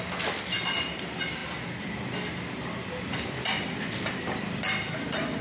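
Steel tubes of a flat-pack rack being handled, clinking against each other a few times in short sharp knocks, over a steady low background noise.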